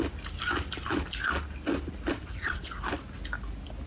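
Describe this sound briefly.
Hard clear ice cubes being bitten and chewed.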